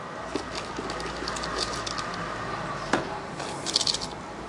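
Potting soil rustling and crumbling as a plant's bare roots are handled over a plastic tub, with scattered small crackles. There is a sharp tap about three seconds in and a burst of crackling near the end.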